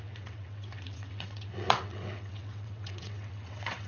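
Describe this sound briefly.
Hands tearing apart a whole smoked chicken, with faint squishing of skin and meat.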